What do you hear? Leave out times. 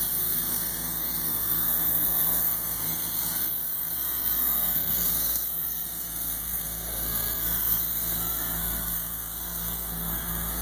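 Polyurea spray gun hissing as it sprays coating onto the steel bottom of an oilfield storage tank.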